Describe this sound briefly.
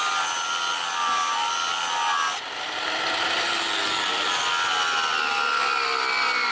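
Handheld angle grinder with a flap disc grinding a forged steel knife blade.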